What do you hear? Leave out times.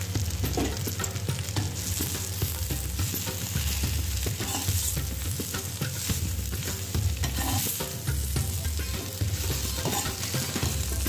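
Bitter gourd, potato and onion stir-frying in a metal pan: a steady sizzle with a metal spatula scraping and clicking against the pan as the vegetables are stirred.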